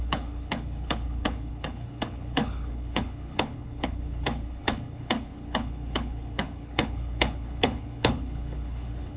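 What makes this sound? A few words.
kicks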